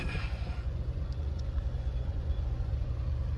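Heavy truck's diesel engine running steadily under way, a low rumble heard from inside the cab.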